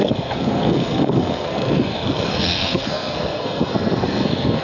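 Outdoor fishing-harbour ambience: a steady wash of noise with many short, scattered sounds over it.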